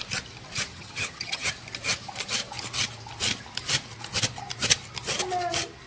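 Fresh coconut flesh being scraped out of a half shell with a hand-held metal scraper: rasping strokes, about three a second.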